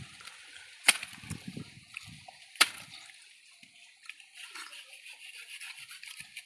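A billhook knife chopping into a bunch of tender palm fruits (nungu). There are two sharp strikes about a second and a half apart, then fainter cutting sounds.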